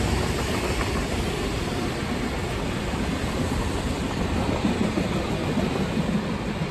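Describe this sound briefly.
Trains running past on the rails below.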